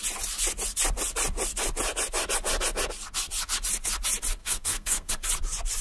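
A cotton ball wetted with acetone dye remover rubbed briskly back and forth over an Adidas Superstar sneaker's upper, about four or five rubbing strokes a second, stripping old colour before re-dyeing.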